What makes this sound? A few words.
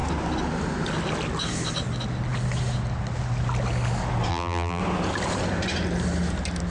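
motor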